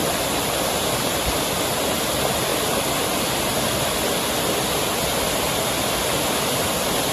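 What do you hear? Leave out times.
Waterfall and stream rushing over rock ledges: a steady, even roar of water.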